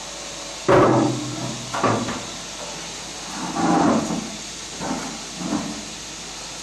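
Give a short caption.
Steady hiss of milking-parlour machinery, broken by five loud knocks.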